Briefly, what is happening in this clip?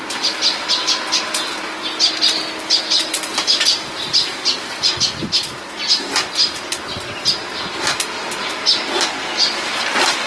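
Kitchen knife slicing a boiled bamboo shoot on a plastic cutting board: a run of short, crisp cuts, with a few sharper knocks where the blade meets the board.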